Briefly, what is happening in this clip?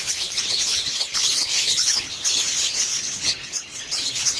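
A flock of caged budgerigars chattering, with many overlapping high chirps and warbles running on without a break.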